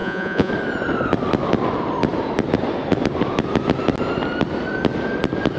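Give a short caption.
New Year's Eve fireworks: a dense, constant crackle of firecrackers and bangs from bursting rockets.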